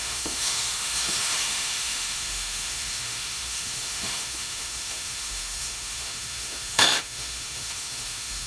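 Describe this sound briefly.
Masala-marinated grouper frying in hot oil in a pan: a steady sizzle that starts as the fish goes into the oil.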